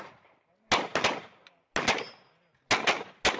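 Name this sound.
handgun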